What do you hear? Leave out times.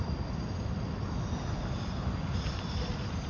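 Freight train of container wagons passing, its wheels squealing in thin, steady, high-pitched tones. Underneath is the low rumble of cars going round the roundabout.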